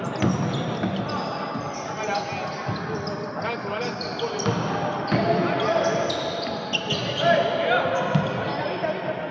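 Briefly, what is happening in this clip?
A basketball being dribbled and bouncing on a wooden gym court during play, with indistinct voices of players and onlookers echoing in the hall.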